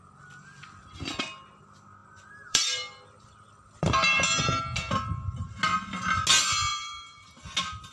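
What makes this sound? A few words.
hammer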